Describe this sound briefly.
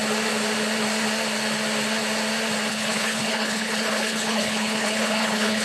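Countertop blender: the jug is set on its base with a couple of clunks.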